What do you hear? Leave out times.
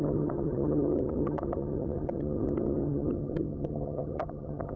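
Underwater sound of waves surging over a shallow weedy reef, heard from inside the water: a steady churning rush full of bubbles, with many sharp crackles and clicks.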